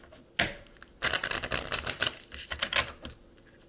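A tarot deck being shuffled: a sharp snap of cards about half a second in, then a quick run of card clicks for about two seconds.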